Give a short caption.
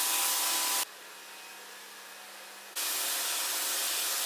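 Kärcher electric pressure washer running and spraying, a loud steady hiss of the water jet over the motor's hum.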